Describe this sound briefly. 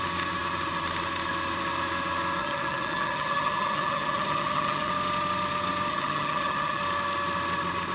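A road vehicle's engine and drivetrain running at road speed with road and wind noise. It is a steady drone with a whine whose pitch slowly rises and falls as the speed changes.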